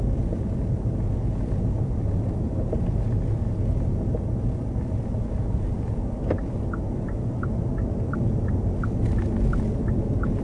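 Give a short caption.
Steady low rumble of road and tyre noise from a Hyundai Kona Hybrid driving along.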